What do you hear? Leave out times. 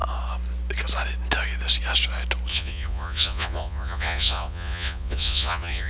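A person's voice, faint and breathy like whispering, in short irregular bursts over a steady low electrical hum.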